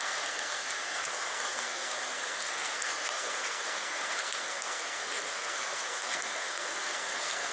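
Light rustling and scattered small ticks as willow rods are pushed into the ground among grass and leaf litter, over a steady faint hiss.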